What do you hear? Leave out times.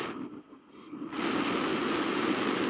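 Wind rushing over the microphone of a camera mounted on a hang glider in flight.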